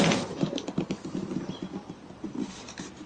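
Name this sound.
cardboard box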